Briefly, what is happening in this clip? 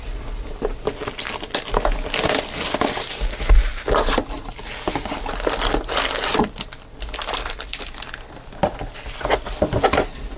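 Plastic shrink-wrap and foil card packs crinkling and tearing as trading-card boxes are unwrapped and opened, mixed with irregular sharp taps and clicks of cardboard boxes being handled.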